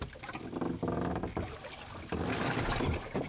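Small fishing boat's engine humming steadily, with wind on the microphone; in the second half, several sharp knocks from handling on deck.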